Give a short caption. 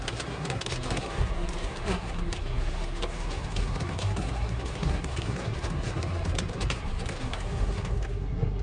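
Hail and heavy rain pelting a car's roof and windshield, heard from inside the car: a dense, unbroken clatter of countless small hits.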